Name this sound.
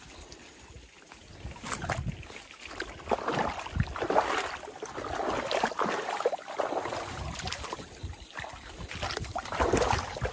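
footsteps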